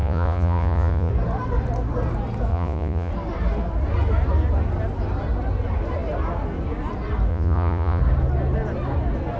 Haus der Kulturen der Welt, Berlin - Fridays for Future demo passing-by
Fridays for Future demonstration is pasing-by, in a rather quiet passage at Haus der Kulturen der Welt.
(Sony PCM D50)
Deutschland, 20 September